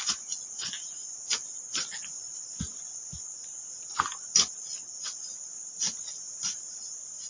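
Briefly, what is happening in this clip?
Crickets or similar insects droning steadily at a high pitch, with irregular sharp snaps and rustles of grass and weeds being pulled up by hand and tossed into a plastic tub.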